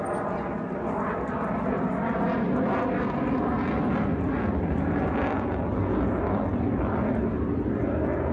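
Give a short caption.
Military aircraft flying overhead.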